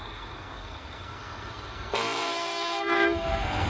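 Diesel freight locomotive approaching with a low, steadily growing rumble. About two seconds in, the lead locomotive sounds its multi-note horn for just over a second, swelling to its loudest just before it cuts off, and then the rumble of the train grows louder as it nears.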